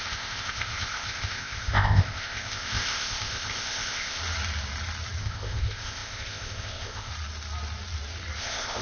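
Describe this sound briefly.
Ground mustard-seed and red-chilli masala paste, thinned with a little water, sizzling in hot mustard oil in a kadhai and being stirred with a wooden spatula.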